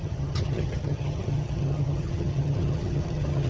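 Jet airliner engines rumbling low and steady close to the runway, growing louder in the second half, with a faint steady hum above the rumble.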